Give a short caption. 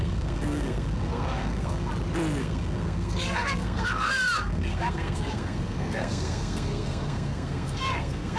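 Inside a moving bus: a steady, loud engine and road rumble, with indistinct voices now and then.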